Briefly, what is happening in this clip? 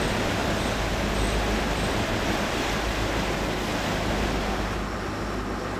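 Sportfishing boat under way: the steady drone of its engines, with wind and water rushing past.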